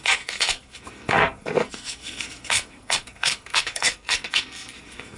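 Freshly sharpened pocket knife blade cutting chips from a wooden block: a run of short, crisp, irregular cuts, about two or three a second, with a longer, louder stroke near the end.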